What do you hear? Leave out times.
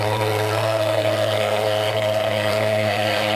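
Portable thermal fogging machine running, a steady buzzing drone as it blows out insecticide fog against mosquitoes.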